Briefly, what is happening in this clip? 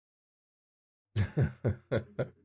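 A man's short burst of laughter, about five quick chuckles, ending in a breathy exhale.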